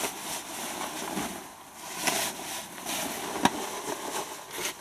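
Clothes being pushed by hand into a front-loading washing machine's drum: fabric rustling and brushing in soft bursts, with one sharp click about three and a half seconds in.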